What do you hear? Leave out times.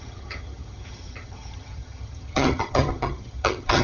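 Hand screwdriver turning a screw into a bathroom exhaust fan's sheet-metal housing.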